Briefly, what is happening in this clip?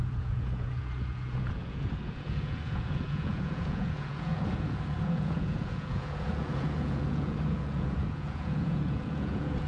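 Honda four-stroke outboard running with the boat under way, over the rush of water and wind buffeting the microphone. The boat has strayed off the channel onto shallow mud, and the propeller is churning it up; its note shifts a couple of times.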